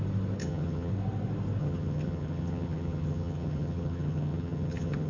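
Steady low hum with a few faint light clicks, a couple of them near the end, as cut turnip slices are tipped into a pot of hot water on a gas stove and moved with a spatula.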